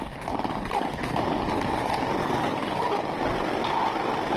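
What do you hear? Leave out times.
Inline skate wheels rolling over paving stones, clacking over the tile joints, with scattered sharp clicks and knocks.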